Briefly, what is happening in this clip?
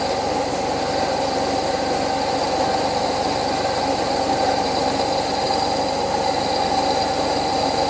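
Milling machine with a right-angle head running a boring head that cuts into the side of a model locomotive's boiler shell.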